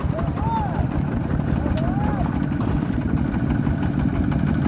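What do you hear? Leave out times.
Several Kubota ZT155 single-cylinder diesel engines on two-wheel power tillers running under load as they haul trailers along a dirt road. Their fast exhaust beats make a rapid, steady chugging.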